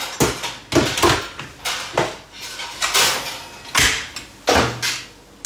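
Clunks and clicks of a stand mixer's steel bowl and head being fitted and worked by hand, with a string of sharp knocks, the loudest about four seconds in. No motor runs: the machine won't start.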